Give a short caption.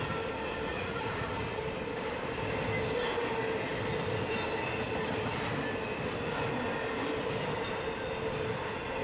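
Norfolk Southern intermodal freight train's cars passing close by: a steady rumble and clatter of wheels on the rails from double-stack container cars and trailer-carrying flatcars, with a steady whine running under it.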